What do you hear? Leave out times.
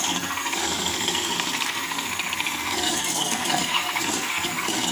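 Electric hand mixer running steadily, its wire beaters whipping egg and oil into mayonnaise in a ceramic bowl.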